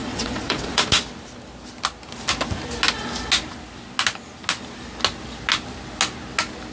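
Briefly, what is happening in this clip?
Plastic screen bezel of an Acer Nitro 5 laptop being pressed onto the display lid.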